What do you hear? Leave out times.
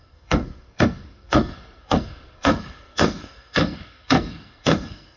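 Hammer driving a nail into a rough-sawn slab board overhead: one light setting tap.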